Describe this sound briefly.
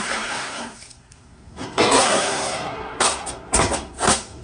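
A metal baking tray of whole pumpkins scraping and clattering in several loud spells.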